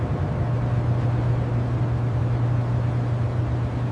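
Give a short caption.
Steady low mechanical rumble with a constant hum.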